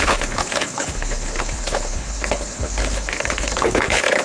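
Irregular plastic clicks and knocks as an aftermarket LED fog light bezel is pushed and worked into a 2013 Ford Fusion's front bumper, its clip tabs being lined up to snap in.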